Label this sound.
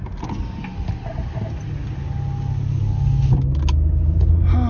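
car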